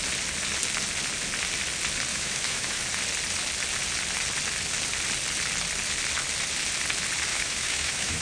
Alnwick, UK - Torricelli ... water sculpture ...
Alnwick gardens ... Torricelli by William Pye ... an installation that shows hydrostatic pressure ... starts at 01:10 mins ... finishes 05:30 ... ish ..? lavalier mics clipped to baseball cap ...